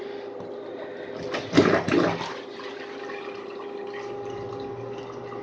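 A miniature model toilet flushing: a steady rush of water swirling through the small bowl, with a faint steady hum under it. A brief louder burst comes about one and a half seconds in.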